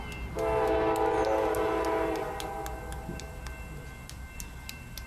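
A diesel locomotive's multi-chime air horn sounding one long blast of about two seconds, then fading out.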